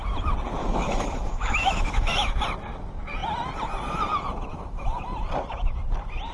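Radio-controlled monster truck's motor whining, its pitch rising and falling as the throttle is worked, over a steady low rumble.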